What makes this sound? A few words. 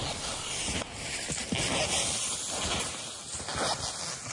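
skis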